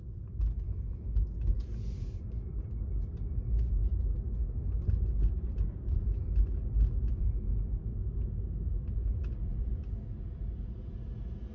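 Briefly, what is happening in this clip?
Car driving slowly, heard from inside the cabin: a steady low road and engine rumble with occasional faint clicks and knocks.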